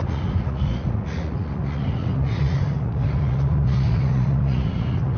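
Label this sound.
breathing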